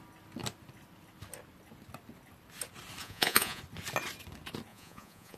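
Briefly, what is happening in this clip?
Small metal clock parts clicking and rubbing as they are handled and fitted onto an alarm clock movement's cast metal frame.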